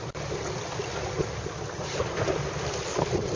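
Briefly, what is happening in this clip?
Steady wind buffeting the microphone over choppy open water, a rough low rumble with waves splashing.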